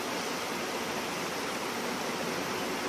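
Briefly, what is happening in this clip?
Steady, unchanging hiss of noise with no distinct events in it.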